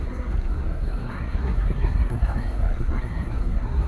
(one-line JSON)
{"title": "淡水區八勢里, New Taipei City - soundwalk", "date": "2014-04-05 18:56:00", "description": "Walking trail behind the MRT station, Footsteps, Traffic Sound\nPlease turn up the volume a little. Binaural recordings, Sony PCM D100+ Soundman OKM II", "latitude": "25.15", "longitude": "121.46", "altitude": "11", "timezone": "Asia/Taipei"}